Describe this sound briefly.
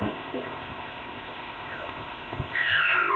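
Three meows.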